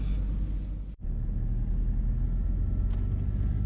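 Camper van engine and road noise heard inside the cab: a steady low rumble, broken off for an instant about a second in.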